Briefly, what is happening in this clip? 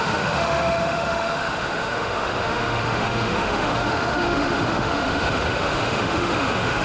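2009 International 4300 LP truck's diesel engine idling steadily.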